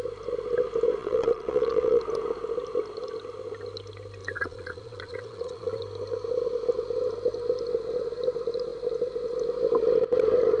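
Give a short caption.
Muffled underwater sound in a garden pond: a steady hum with bubbling and crackling from an aerator's rising bubble stream, swelling and fading in loudness. A lower hum comes and goes.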